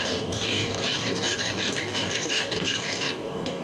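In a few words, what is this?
spatula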